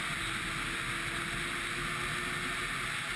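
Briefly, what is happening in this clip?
Ski-Doo MXZ 600 X-RS snowmobile engine running under way, its pitch wavering up and down.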